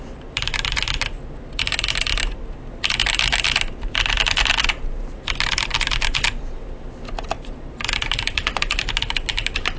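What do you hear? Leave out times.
Typing on a KBDfans 60% custom mechanical keyboard with lubed Tecsee Neapolitan Ice Cream tactile switches (POM stems) and pudding keycaps.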